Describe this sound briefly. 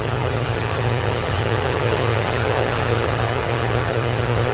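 Farm tractor's diesel engine running steadily while pulling a potato planter through a field. It is heard in several cut-together shots.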